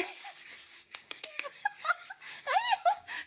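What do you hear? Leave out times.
A small kitten's high, thin mews: several short squeaks.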